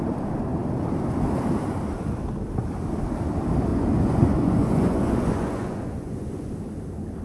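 Sea waves washing up the beach, swelling about halfway through and then easing off, with wind buffeting the microphone.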